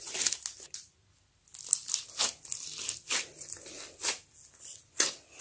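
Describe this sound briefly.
Hands squishing and poking glossy slime packed with foam beads.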